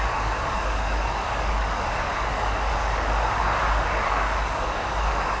Birds singing, natural gas reduction station drone, cars droning in the distance, passenger train passing by to enter Koprivnica train station. Recorded with Zoom H2n (MS, on a tripod).